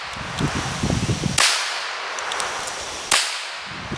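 Two shots from a Raven MP-25 .25 ACP pocket pistol, a little under two seconds apart, each a short sharp crack.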